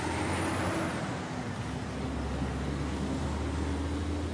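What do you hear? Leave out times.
Close-range traffic noise from a truck and cars idling and creeping in a jam.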